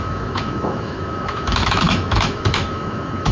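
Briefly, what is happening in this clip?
Typing on a computer keyboard: irregular key clicks, sometimes in quick runs and sometimes singly with pauses, as terminal commands and a text file are entered. A faint steady high-pitched tone sits underneath throughout.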